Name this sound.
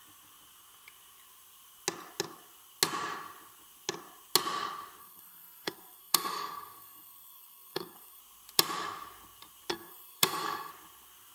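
hammer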